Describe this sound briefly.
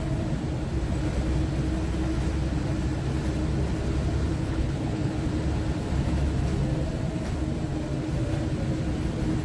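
Scania OmniTown single-deck bus on the move, heard from inside the passenger saloon: steady engine drone and road rumble.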